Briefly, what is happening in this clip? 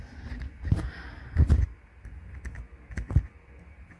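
Stylus tapping and clicking on a tablet screen during handwriting: a handful of separate short taps with quiet between them.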